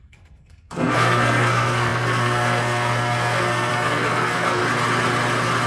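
A workshop machine's electric motor switches on abruptly about a second in and runs steadily, with a strong low hum under a dense whir. Before it, only a few faint clicks.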